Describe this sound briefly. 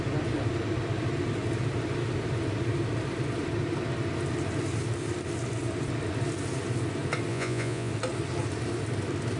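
Oysters and starch batter sizzling in a frying pan as an oyster omelette cooks, over a steady low hum.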